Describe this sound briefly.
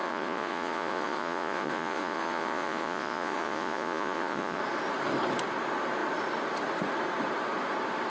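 Car cruising at about 35 mph, steady engine and tyre noise heard from inside the cabin, with a few brief clicks and knocks scattered through it.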